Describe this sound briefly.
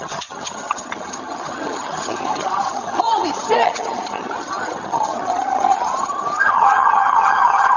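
Police car siren on yelp.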